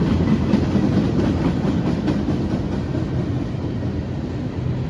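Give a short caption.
Freight train cars rolling past at speed: a steady rumble of steel wheels on rail with clickety-clack over the rail joints.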